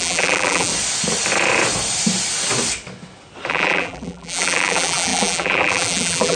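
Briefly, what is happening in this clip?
Rear wheel of a 1998 Yamaha XTZ660 Ténéré turned round by hand.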